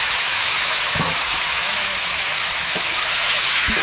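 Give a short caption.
Chicken pieces frying in hot oil and onion, ginger and garlic masala in a pot over a wood fire, with a steady sizzle. A ladle stirs through it, knocking against the pot now and then.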